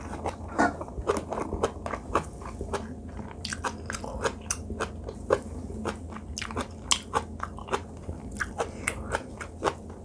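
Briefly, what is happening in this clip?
Chewing and biting of braised kimchi (kimchi jijim) wrapped around rice.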